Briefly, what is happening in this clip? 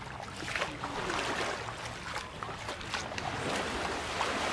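Small sea waves washing up on a pebbly beach.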